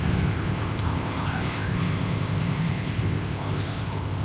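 Bánh xèo frying in small pans of oil over gas burners, a steady sizzle, with the low hum of motor traffic passing on the street.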